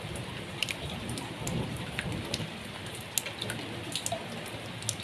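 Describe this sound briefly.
Steady rain, with rainwater running off a fence rail and splashing into a brimming metal basin, and many sharp drips.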